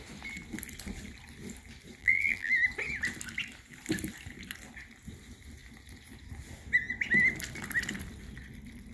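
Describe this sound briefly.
Ducklings peeping in many short, high calls, with water splashing and dripping as they dip their bills into a bowl to drink.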